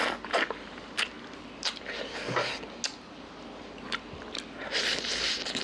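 Close-miked eating of mutton curry by hand: biting and chewing meat off the bone, with wet smacking and sucking clicks throughout and a longer hissing sound about four and a half seconds in.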